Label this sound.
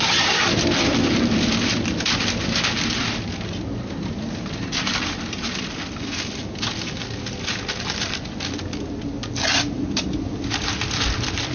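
masking tape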